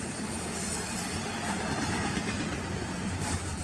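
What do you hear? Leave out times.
Intermodal freight train's double-stack container cars and trailer flatcars rolling past: a steady wheel-on-rail rumble with scattered clicks as the trucks cross rail joints, and a brief high wheel squeal now and then.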